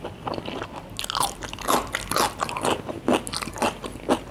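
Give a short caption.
Close-miked chewing of crispy fried food.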